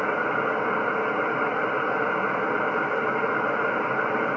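Static from an HF ham transceiver on the 10-metre band in single-sideband mode: a steady, even hiss of band noise with no signal on the frequency, held to a narrow voice-width band.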